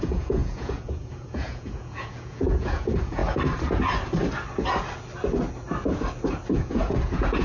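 Doberman puppy panting in quick, uneven breaths as it runs about, with a short lull about one and a half seconds in.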